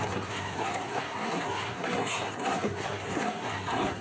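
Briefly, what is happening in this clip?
Liquid running and splashing steadily over a constant low hum.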